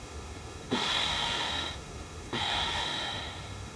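Two long, faint breaths pushed out through the nose, one after the other, each lasting about a second: a two-stroke exhale in a paced breathing exercise.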